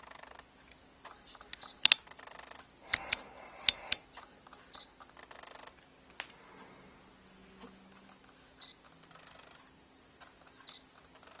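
Autofocus of a Sigma lens on a Sony A7R II through a Sigma MC-11 mount converter, repeatedly driven to focus: short clicks and a brief rattling chatter as it hunts and locks, with the camera's focus-confirm beep five times. After focus lock there is a jittery mechanical noise that the owner takes for a fault in the focus mechanism when used with the MC-11.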